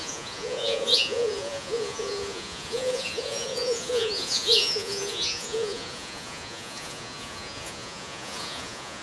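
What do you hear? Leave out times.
Wild birds calling and chirping in short, high notes, scattered irregularly throughout.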